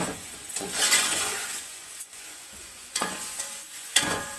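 Long slotted metal spoon stirring and scraping a masala of onions, tomatoes and spices frying in oil in an aluminium pot, over a low sizzle. It gives irregular scrapes and knocks against the pot.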